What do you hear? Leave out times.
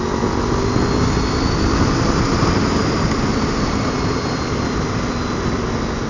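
Honda VFR800 V4 engine running under way, its revs rising in repeated sweeps and dropping back at each gear change.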